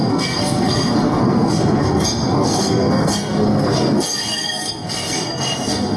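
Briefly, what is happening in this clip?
Electric low-floor tram rolling past close on the curved track of a turning loop, its wheels squealing against the rails over the rumble of its running.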